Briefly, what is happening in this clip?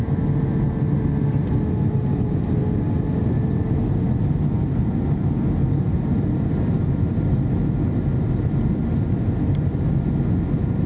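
Steady cabin noise inside an Airbus A319-114 on descent: a low, even rumble of airflow and its CFM56 engines, with a faint high whine held over it.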